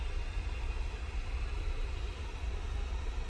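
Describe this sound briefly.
Steady low rumble of a car's engine and road noise heard from inside the cabin, with city traffic outside.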